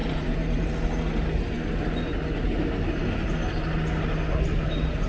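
Steady ambience of an open-air railway platform: a low rumble with a faint steady hum, and a few faint high ticks.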